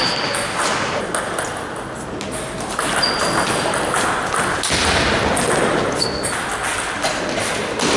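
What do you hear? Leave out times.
Table tennis ball clicking off paddles and the table in rallies, sharp quick knocks, with short high squeaks of shoes on the wooden floor.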